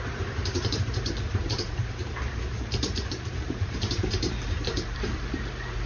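Small scratching and ticking sounds of work with paper at a desk, scattered irregularly over a steady low rumble.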